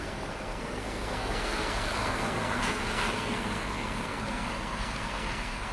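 Steady hiss of rain and wet street, with a car's tyres swishing on the wet road, swelling near the middle and fading away.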